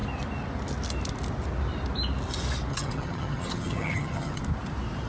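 Steady low outdoor rumble with scattered light clicks and snips as cooked crab and lobster shells are handled with scissors. A few faint, short bird chirps come through.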